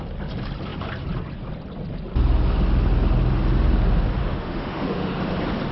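Boat under way trolling: the boat's motor running under wind and water noise. It gets suddenly louder, with a heavier low rumble, about two seconds in.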